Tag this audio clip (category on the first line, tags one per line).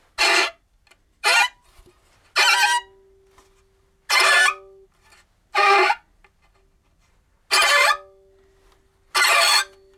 Sound effects > Objects / House appliances
bowed
violin
strings
fiddle